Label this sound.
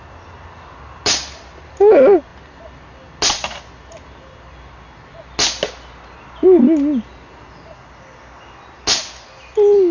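gunshot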